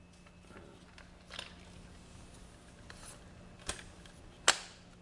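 A tripod being handled: a few scattered clicks and knocks of its parts, the sharpest near the end.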